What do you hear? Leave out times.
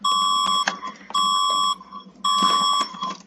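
Emergency alert sounds, three in turn.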